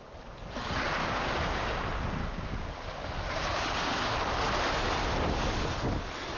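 Sea surf washing and foaming at the water's edge, swelling about half a second in, with wind rumbling on the microphone.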